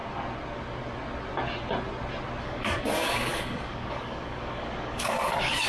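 Kitchen handling noise: a few light taps, a sharp knock followed by a short scrape about three seconds in, then a burst of louder knocks and clatter near the end as a small bowl of sliced mushrooms and a kitchen knife are moved about on a wooden cutting board. A steady low hum runs underneath.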